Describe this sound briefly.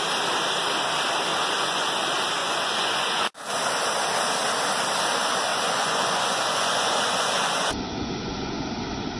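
Canal water rushing steadily over a low masonry weir and churning into white water below.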